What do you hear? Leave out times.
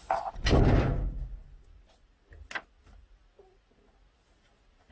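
Plastic sprue handled and cut with sprue nippers.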